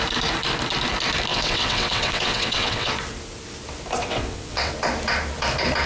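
Lathe handwheels cranked by hand: the cross-slide feed screw and apron gearing give a fast, faint run of ticking. It stops briefly about two and a half seconds in, then the ticking resumes, and a low hum comes in near the end.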